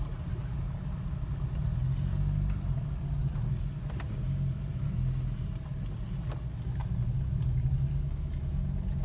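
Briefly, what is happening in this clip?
Jeep Wrangler engines running low and steady as the vehicles crawl over rock, with a few light knocks.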